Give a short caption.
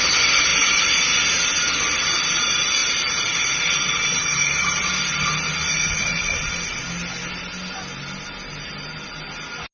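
Freight train rolling past: a steady hiss with a thin high-pitched squeal, fading slowly as the train moves away.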